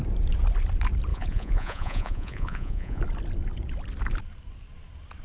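Wind buffeting the kayak-mounted action camera's microphone, with water splashing and knocking around the kayak hull. The rumble drops away sharply about four seconds in.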